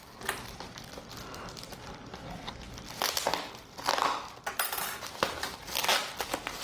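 Bubble wrap crinkling and rustling as hands pull it loose from around a small cardboard box, in irregular bursts that grow louder about three seconds in and again near the end.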